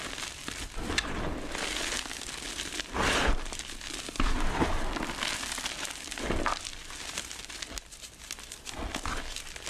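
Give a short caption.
Hands crushing and squeezing chunks of gym chalk in a bowl of chalk powder.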